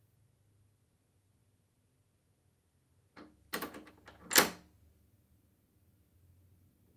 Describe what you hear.
Sound effects > Objects / House appliances
loud hotel door
close, closing, field-recording, opening, hotel, loud, door